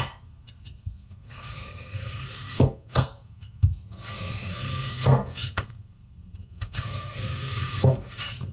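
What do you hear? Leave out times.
Chinese vegetable cleaver slicing lengthwise through a raw carrot on a wooden cutting board: about six long cuts, each a drawn-out scraping of the blade through the carrot that ends in a sharp knock on the board.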